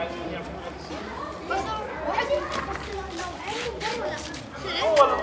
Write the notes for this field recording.
Kom el Deka (Kom el Dik) is a popular area in Alex, hidden in the center part of the city, between its most luxurious streets. The area is famous becouse is populated by black Egyptian, mostly coming from the south of the country.